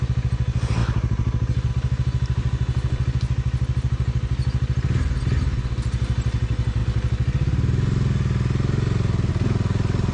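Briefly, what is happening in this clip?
Vehicle engine running continuously, driven over a rough off-road track.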